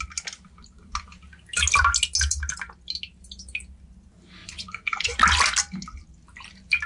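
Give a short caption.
A bar of soap handled with water: scattered taps and knocks.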